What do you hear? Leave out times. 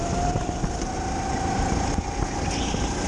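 Go-kart engine heard onboard at racing speed, with wind on the microphone.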